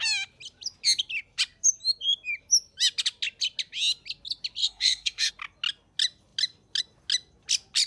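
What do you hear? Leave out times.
Long-tailed shrike (cendet) singing loudly in a fast run of sharp chattering and whistled notes.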